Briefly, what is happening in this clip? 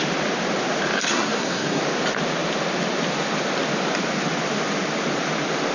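Steady rushing of a mountain river's current over stones.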